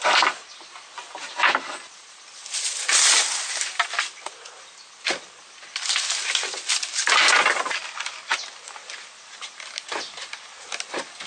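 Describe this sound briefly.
Thin wooden poles clattering and knocking against each other and the frame as they are set down and laid side by side.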